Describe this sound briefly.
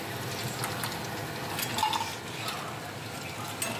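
Marinated chicken sizzling in hot oil in a steel wok on a gas stove, a steady hiss.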